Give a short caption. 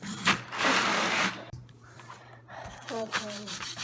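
Small plastic digging tool scraping at a hard plaster excavation-kit block in short strokes.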